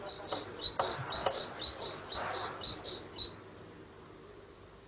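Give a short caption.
A bird chirping.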